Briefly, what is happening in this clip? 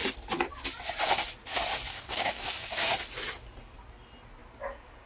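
Cardboard box flaps and bubble wrap rustling and crinkling as the packing is handled and pulled open, with many small crackles.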